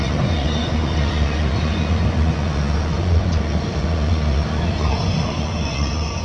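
Hyundai crawler excavators' diesel engines running as they dig, a steady deep drone with a low hum, fading away near the end.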